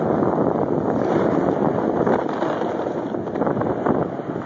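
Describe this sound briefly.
Skateboard wheels rolling fast over asphalt, a steady rolling noise with a few sharp clacks from bumps and cracks in the pavement. The board is coasting with no braking, left to slow down on its own.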